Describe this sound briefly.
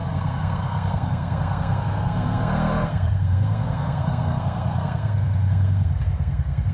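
Side-by-side UTV engine working under load while the vehicle creeps forward in low gear with the front differential lock engaged.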